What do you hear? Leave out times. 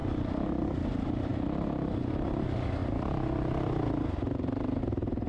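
Yamaha YZ450FX dirt bike's single-cylinder four-stroke engine running under changing throttle, its pitch rising and falling as it rides a rough dirt trail. Short knocks and clatter from the bike over the rough ground come through here and there.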